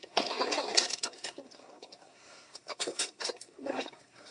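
Scattered clicks and clatter of Dungeness crabs' hard shells and legs knocking against the wire mesh of a crab trap and a plastic crab gauge as gloved hands pick the crabs out, with a rustle in the first second.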